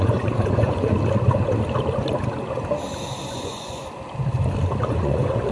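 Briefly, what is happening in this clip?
Scuba diver breathing through a regulator underwater.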